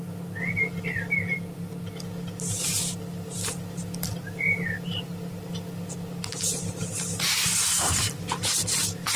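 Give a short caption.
Newly hatched chicken chick peeping faintly a few times, over a steady low hum.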